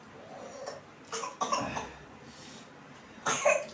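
A person coughing in two short bouts, about a second in and again near the end.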